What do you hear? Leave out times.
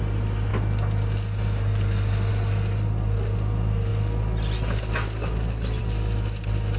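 Hitachi excavator's diesel engine running steadily under load, heard from the operator's cab, with a whine that comes and goes. Scattered knocks and cracks come from the bucket scraping mud and snapping brush in a ditch.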